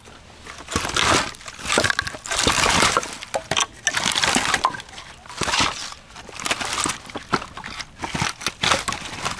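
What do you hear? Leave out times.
Split firewood logs being handled and stacked on a woodpile: irregular wooden knocks and clunks as pieces are set down and knocked against one another, mixed with short scuffing rustles.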